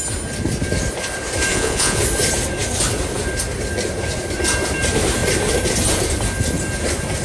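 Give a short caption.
Container wagons of a TasRail freight train rolling steadily over a level crossing, their wheels clattering over the rail joints with sharp knocks now and then.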